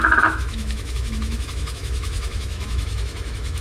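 Spice shaker shaken over raw fish fillets: a quick, rapid rattle in the first half-second, then fainter, fast, steady shaking over a low hum.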